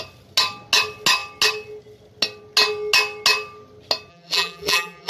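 Sharp metallic taps on the valve tops of a Hyundai 1.2 Kappa aluminium cylinder head, each ringing briefly, in runs of three to five at about three a second with short pauses between runs. This is typical of seating the collets on freshly fitted valves.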